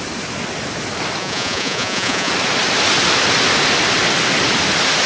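Sea surf washing against rocks at the foot of a cliff: a steady rush of water that slowly swells, then stops abruptly at the end.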